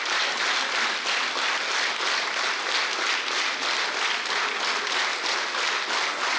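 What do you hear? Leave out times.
Audience applauding: dense, steady clapping of many hands, at an even level throughout.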